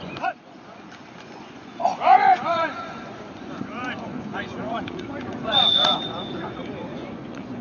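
Players shouting on the field during a flag football play, then a referee's whistle blows once just before six seconds in and is held about a second and a half.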